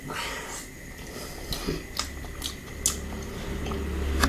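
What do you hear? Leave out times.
Close-miked chewing and biting of mutton liver curry with rice, eaten by hand, with soft wet clicks and squishes as fingers mix rice on the plate. A faint steady high tone hums underneath.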